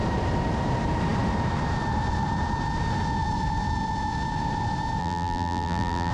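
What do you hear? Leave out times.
FPV quadcopter motors and propellers whining at a steady high pitch over a loud rush of air, heard from the drone's own onboard camera.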